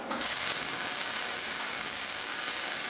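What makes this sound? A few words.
welder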